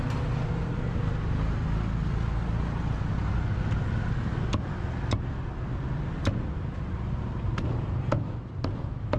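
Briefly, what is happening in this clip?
Street traffic: motorbikes and cars running past steadily, the engine rumble swelling now and then, with scattered sharp clicks and knocks over it.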